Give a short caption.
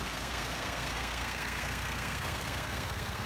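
A car driving past on the road.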